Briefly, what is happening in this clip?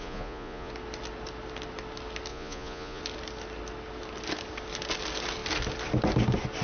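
Clear plastic bag crinkling and rustling as the jersey inside it is handled, with scattered small crackles.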